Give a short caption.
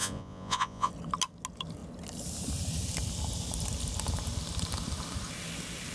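Cola poured from a Coca-Cola can over ice into a glass, fizzing with a steady hiss.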